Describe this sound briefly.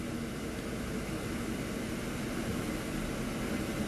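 VDL DB300 double-decker bus on the move, heard inside the upper deck.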